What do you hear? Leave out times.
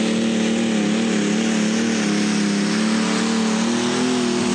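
Allis-Chalmers 180 super stock pulling tractor's engine running at full power, dragging the weight-transfer sled down the track, its pitch wavering up and down.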